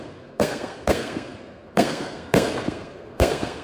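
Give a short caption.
Consumer firework cake firing.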